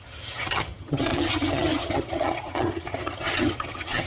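Cardboard box and packaging being handled and pulled open: irregular crackling, rustling and knocking, starting about half a second in.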